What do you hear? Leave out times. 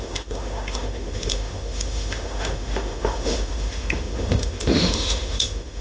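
Eating with the hands at a meal table.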